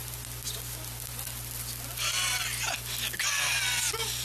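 A man breathing hard with a wheeze, out of breath from shovelling snow, with loud rasping breaths starting about two seconds in. A steady low hum lies underneath.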